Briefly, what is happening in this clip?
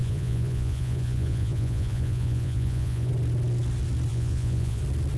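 A single kick drum sample crushed through about four million chained Soundgoodizer instances (FL Studio's one-knob Maximus-based compressor/maximizer), turned into a loud, steady, distorted drone. It has a heavy low hum under a dense hiss, and no separate kick hits stand out.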